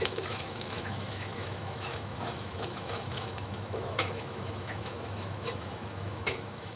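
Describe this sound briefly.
Metal spatula scraping and tapping against a wok as it loosens the edges of a rice-and-coconut pancake, over a faint steady sizzle.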